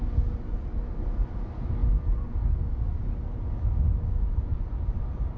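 Wind buffeting the microphone over a steady low hum of a car ferry's machinery.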